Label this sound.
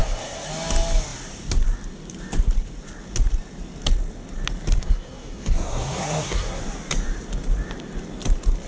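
climbing spikes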